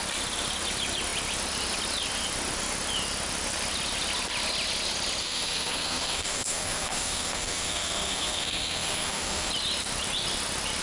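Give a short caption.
Outdoor summer ambience: high chirps and short fast trills repeating through, over a steady low background noise, with a few sharp clicks.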